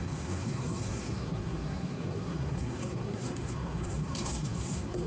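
Steady workshop background hum, with a few brief faint scratchy sounds about three to four and a half seconds in.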